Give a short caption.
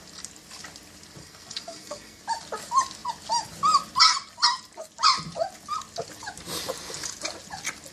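Twenty-day-old German Shepherd puppies giving short high-pitched calls in quick runs.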